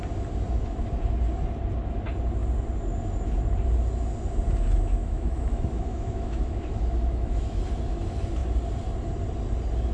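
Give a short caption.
Ride noise inside a moving Amtrak California Zephyr passenger car: a steady low rumble of wheels on the track with a constant hum over it, and a few faint clicks now and then.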